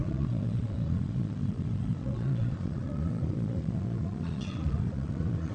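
Steady low hum of room background noise, even throughout, with a voice trailing off at the very start.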